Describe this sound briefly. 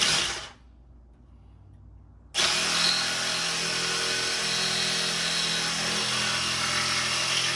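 Ryobi jigsaw with a fine metal-cutting blade sawing out the cross piece of a Ram truck's factory grille.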